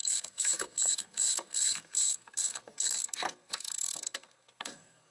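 Hand socket ratchet clicking in quick repeated back-and-forth strokes, about two to three a second, as it unscrews the upper strut mount nut on a VW MK4 strut tower; the clicking stops for about a second near the end.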